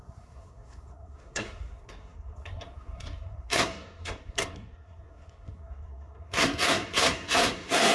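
Sharp metal clicks and knocks at the pontoon's aluminum fence rail. Near the end a cordless drill/driver runs in several short trigger bursts, then one longer whir, working on the rail's mounting bolts.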